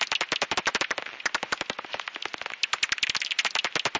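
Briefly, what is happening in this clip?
Japanese house bat (Pipistrellus abramus) calls.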